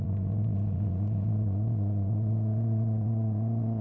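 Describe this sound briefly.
Subaru BRZ's flat-four boxer engine with a catless, straight-piped exhaust, heard from inside the cabin while driving: a loud, steady droning exhaust note. It holds one pitch.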